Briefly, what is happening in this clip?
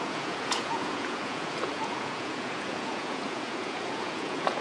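Steady rush of outdoor water with a few light splashes and clicks as a small monkey moves in the shallows.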